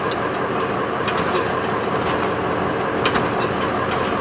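Honey bees buzzing around an opened hive and a frame held up in the open: a steady, even drone with a couple of faint ticks.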